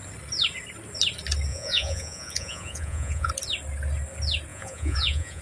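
A bird calling over and over: short chirps that slide quickly downward in pitch, about one or two a second. Small clicks and a low rumble come and go underneath.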